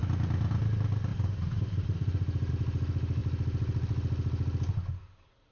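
Honda ADV 150's single-cylinder engine running through a straight Yoshimura exhaust with the dB killer removed, loud, settling at a steady idle with a rapid, even exhaust pulse. The engine stops a little over four and a half seconds in.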